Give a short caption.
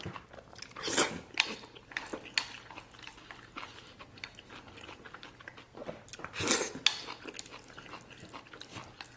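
Close-up eating sounds: chewing, with bursts of slurping as rice soaked in eggplant broth is shovelled from a stainless steel bowl with wooden chopsticks, several times over.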